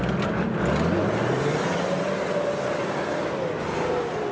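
Toyota Land Cruiser 70 series crawling off-road under load: a low engine hum that eases off after about a second over a steady rough noise, with a thin whining tone that rises slightly and then falls through the second half.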